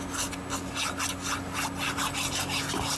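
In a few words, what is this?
glue stick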